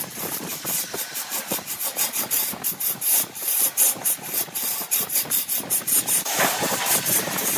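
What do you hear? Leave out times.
Turning tool cutting into a spinning block of aged grapefruit wood on a wood lathe.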